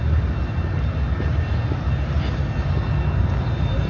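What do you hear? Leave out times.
Steady low rumble of city road traffic, with a few faint scattered clicks.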